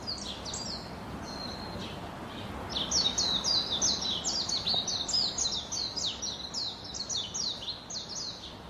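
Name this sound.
songbird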